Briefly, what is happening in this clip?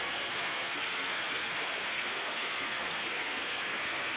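BM-21 Grad multiple rocket launcher firing a salvo: the rockets leave in quick succession and merge into one loud, unbroken rushing noise that overloads the microphone into a hiss.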